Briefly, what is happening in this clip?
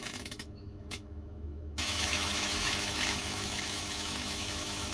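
High-voltage fractal (Lichtenberg) burning on a damp English cedar board.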